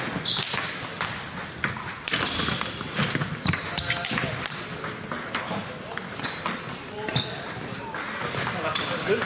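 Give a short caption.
Table tennis rallies: a plastic ball clicking off bats and the table in quick irregular runs, with the short high pings of balls from other tables, over a murmur of voices.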